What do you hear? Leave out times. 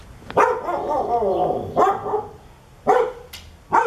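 A dog barking.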